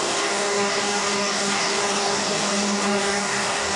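Rotax Mini Max two-stroke racing kart engines running at speed on the track, a steady, even-pitched drone.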